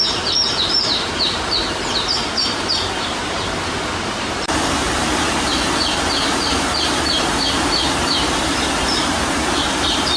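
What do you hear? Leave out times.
Birds chirping over a steady hiss.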